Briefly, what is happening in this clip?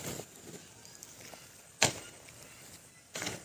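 A few sharp knocks over a faint background hiss.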